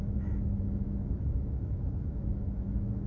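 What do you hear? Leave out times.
Container ship's machinery running.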